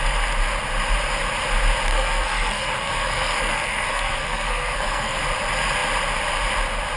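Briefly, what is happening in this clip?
Wind rushing over a GoPro's microphone with a steady low rumble as a mountain bike rolls fast over a dirt trail, with a few sharp knocks from the bike over bumps.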